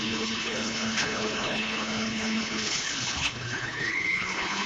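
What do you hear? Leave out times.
Breville centrifugal juicer motor running with a steady whine.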